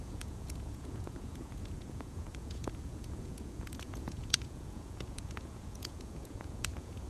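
Wood campfire crackling, with irregular sharp pops, the loudest about halfway through, over a low steady rumble.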